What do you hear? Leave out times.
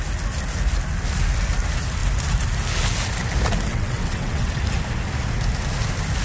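Wind rumbling on the microphone, with dry leaves and twigs crackling now and then under a small RC rock crawler's tyres.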